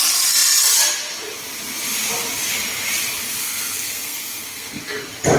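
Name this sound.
metal cutting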